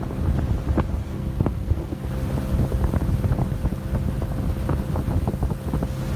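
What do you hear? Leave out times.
A 30 hp outboard motor pushing a small aluminium boat at speed, running steadily, with heavy wind buffeting on the microphone and water rushing along the hull.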